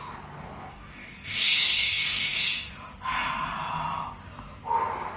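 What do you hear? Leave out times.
A woman breathing out the Qigong Six Healing Sounds one after another as slow, breathy exhalations: a falling "chooo", a long hissing "shhh", an open "haaa" and a short "whooo".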